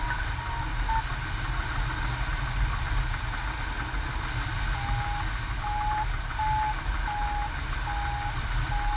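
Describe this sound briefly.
Hang glider variometer beeping in a steady chain of short beeps.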